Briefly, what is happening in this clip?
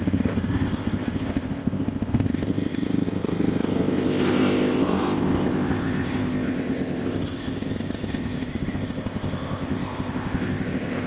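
Motorcycle engine running under way.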